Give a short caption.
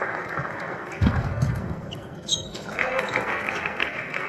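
Large sports hall ambience: a wash of voices and noise that swells and eases.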